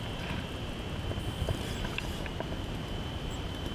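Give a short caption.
Spinning reel and rod being worked slowly while a heavy lake trout is on the line: quiet reel winding with scattered light clicks and ticks, over a steady high-pitched whine.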